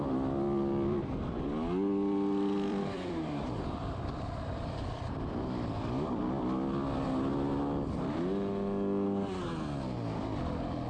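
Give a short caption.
Motocross dirt bike engine being ridden hard, revving up and dropping off again and again as the throttle is opened and chopped.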